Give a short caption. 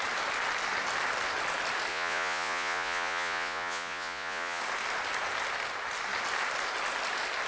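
Audience applauding.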